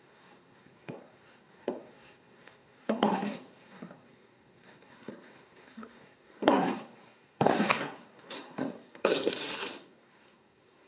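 A white plastic roller knocking and rolling on a wooden workbench as it flattens a lump of putty into a sheet, in a string of separate knocks and rubbing sounds. Near the end a plastic cup is handled on the bench, with a few louder knocks.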